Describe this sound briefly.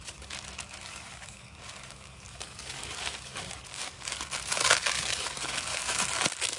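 Plastic instant-noodle seasoning packets being torn open, squeezed and crinkled by hand.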